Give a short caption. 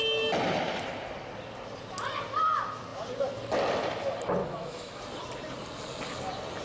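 People shouting in a street clash, broken by several loud bangs as riot police fire tear gas.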